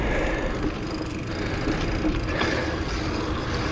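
Bicycle riding along an asphalt road: a steady rumble of tyres and wind, with one sharp click about two and a half seconds in.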